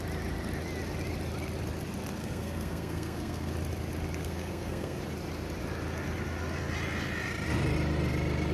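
Tour boat's engine running steadily, with a low even drone that gets louder about seven and a half seconds in.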